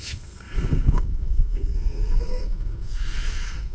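A dog whining, crying to be let out, in faint thin rising whimpers. Under it, from under a second in, runs a louder low rumble with a knock, from the camera being handled.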